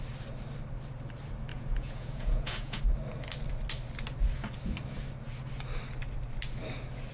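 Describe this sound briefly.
Stylus scratching across a graphics tablet in short strokes.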